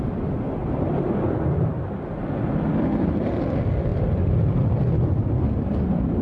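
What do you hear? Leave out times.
F-14B Tomcat's twin General Electric F110 turbofans in full afterburner, heard as loud jet noise.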